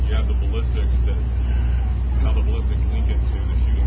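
A steady low rumble with faint, distant voices murmuring over it.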